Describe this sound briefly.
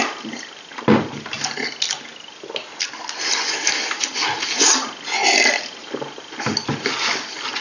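A man speed-eating quark-apple cake: irregular chewing and mouth sounds.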